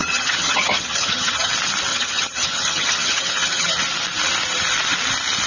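Cubed vegetables and sliced onion frying in oil in a metal wok over a wood fire: a steady sizzle, with a few scrapes and clicks of a metal spatula stirring in the first second.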